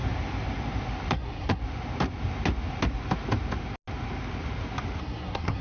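Sharp taps on the heater blower motor of a 2008 Vauxhall Corsa D, starting about a second in at roughly two a second, over the steady rush of the blower fan running. The blower is intermittent and tapping around it varies its speed, which the mechanic suspects is a failing fan motor.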